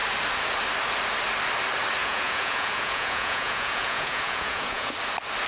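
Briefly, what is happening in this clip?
Heavy rain pouring down on a street, a loud steady hiss.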